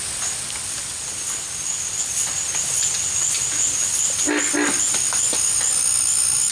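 Outdoor ambience with a faint steady high insect drone and trill, broken by two short loud animal calls about half a second apart, roughly two-thirds of the way through.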